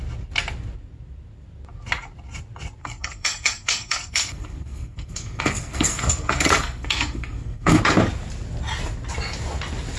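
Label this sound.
impact driver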